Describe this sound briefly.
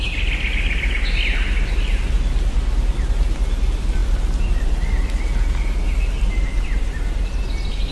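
Outdoor ambience fading in from silence: a steady low rumble with two spells of busy, high-pitched bird chatter.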